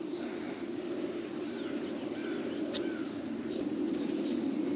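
Outdoor ambience on the water: a steady low hum that slowly grows a little louder, with faint insect chirping, a few faint bird calls and a single click about three seconds in.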